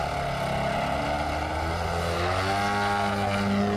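A DLE 55 single-cylinder two-stroke petrol engine drives the propeller of a Sebart 2.2 m aerobatic model plane in flight. Its steady buzz rises in pitch and grows a little louder a little past halfway through.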